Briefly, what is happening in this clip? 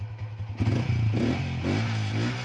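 Yamaha Exciter 150's single-cylinder four-stroke engine running through an Uma Racing V3 exhaust on an otherwise stock bike, revved in quick throttle blips over idle.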